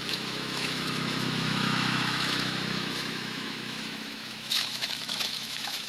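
A motor vehicle's engine hum that swells over about two seconds and then fades, as it passes. From about four and a half seconds in, dry leaves crackle sharply as monkeys scuffle over the leaf litter.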